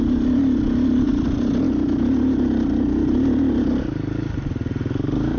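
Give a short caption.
GasGas enduro motorcycle engine running steadily while riding a dirt trail, recorded close to the bike.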